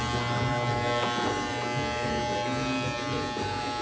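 Electric hair clippers running with a steady buzz, being used to cut hair.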